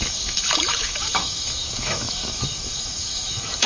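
Small clicks and rustles of a crappie being unhooked and clipped onto a fish stringer at the side of a jon boat, with one sharp knock near the end.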